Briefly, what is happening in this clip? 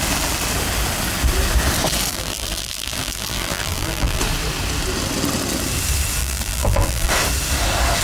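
Flatbread dough cooking in a nonstick frying pan. It begins with scattered sharp clicks and small pops.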